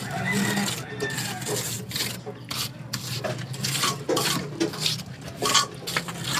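Trowel and hand rubbing and scraping wet cement mortar along the edge of a concrete door jamb, in short irregular strokes.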